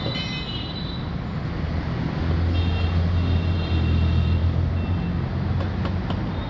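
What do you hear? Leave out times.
Steady street traffic noise from passing motor vehicles.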